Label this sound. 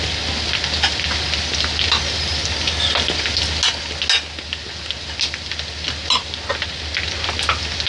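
cooking utensils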